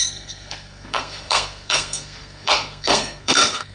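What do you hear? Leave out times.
Chunks of ice being struck and broken up with a metal spoon in an aluminium bowl.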